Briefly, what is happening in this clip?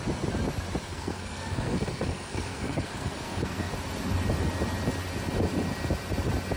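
A bus's engine and road noise heard from inside the cab at highway speed.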